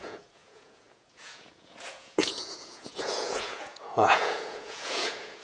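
A man breathing hard after a set of one-arm suspension-strap push-ups, with rustling as he gets up from the plank and kneels on the floor mat. The loudest part is a noisy patch that begins suddenly about halfway through and lasts just over a second and a half.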